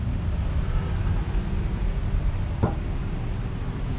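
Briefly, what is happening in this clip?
Steady low rumble of city street traffic.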